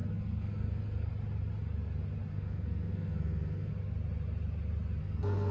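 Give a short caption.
1972 GMC Astro's Detroit Diesel two-stroke engine running steadily under load while the truck drives along in a very low gear.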